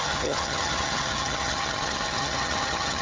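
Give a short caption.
A vehicle engine idling steadily.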